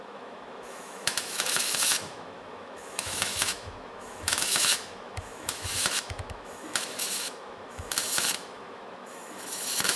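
MIG welder tack-welding a stainless steel exhaust downpipe: the arc crackles and hisses in about seven short bursts of half a second to a second each, with pauses between.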